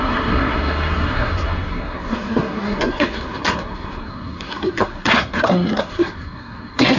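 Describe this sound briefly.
Pots, utensils and gear knocking and clinking as cookware is handled and set out by a portable gas stove.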